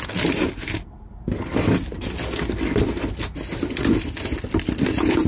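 Rustling and crinkling of packaging as items are rummaged through in a box, with a brief lull about a second in.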